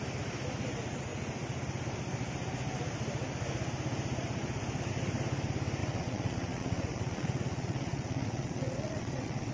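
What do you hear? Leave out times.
Floodwater rushing across a road, a steady unbroken rushing noise. The river has overflowed after very heavy rain upstream.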